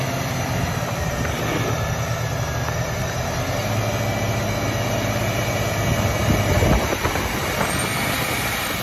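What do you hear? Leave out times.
Massey Ferguson 8690 tractor's six-cylinder diesel engine running as the tractor drives slowly across a snowy yard, the engine note rising and falling as it moves.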